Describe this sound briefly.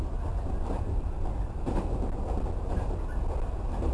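113 series electric train running at speed, heard from just behind the driver's cab: a steady low rumble with irregular sharp clicks as the wheels pass over rail joints.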